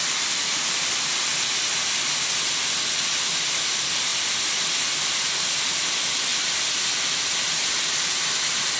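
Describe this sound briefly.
Waterfall pouring over rock: a steady rushing hiss of falling water that does not change.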